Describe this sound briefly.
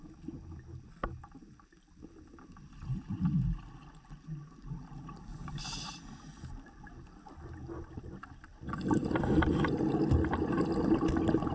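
Scuba diver breathing underwater.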